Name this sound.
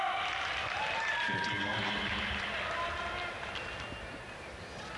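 tennis rally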